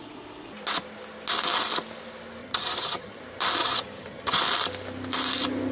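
Stick-welding arc crackling and hissing in short bursts, about eight of them, each under half a second and roughly one a second, as the electrode is struck and broken off on the pincers' steel, with a low hum between bursts.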